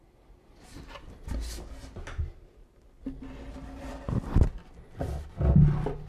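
A wooden floating shelf being handled and pushed against the wall while its holes are lined up with steel bracket rods: rubbing and scraping, then two sharp knocks a little over a second apart near the end.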